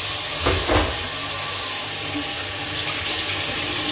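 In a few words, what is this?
water tap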